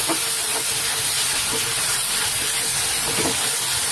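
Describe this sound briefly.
Marinated beef sizzling steadily in a hot ridged grill pan, with scattered clicks and scrapes of a cooking utensil turning and spreading the meat.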